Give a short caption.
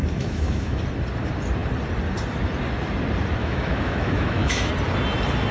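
Steady low rumbling noise, heaviest in the bass.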